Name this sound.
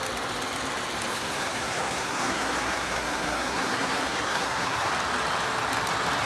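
model train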